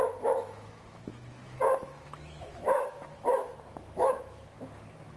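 A dog barking, about six short barks over four seconds, the first two in a quick pair.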